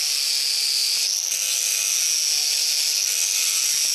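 Angle grinder running against a white block, its motor giving a steady high whine that wavers slightly in pitch as it grinds.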